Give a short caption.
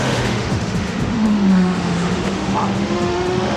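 Several sports prototype and GT race cars going through a corner one after another. Their engine notes overlap and sweep down and back up in pitch as each car passes.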